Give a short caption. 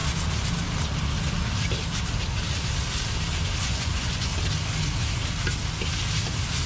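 Greens sizzling as they are stir-fried in a steel wok, with metal tongs and spatula clinking and scraping against the pan now and then, over a steady low rumble.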